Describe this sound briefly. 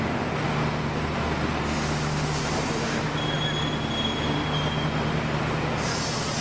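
Renfe Media Distancia passenger train rolling slowly into a covered terminus platform.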